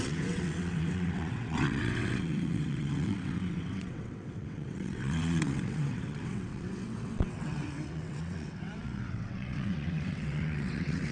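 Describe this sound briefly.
Motocross bikes' engines revving up and down as they ride the dirt track, pitch rising under throttle and falling as riders back off and take the jumps.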